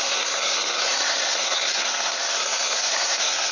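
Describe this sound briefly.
Low-end corded electric drill driving a hole saw in a tube notcher, cutting a fish-mouth notch in steel tube.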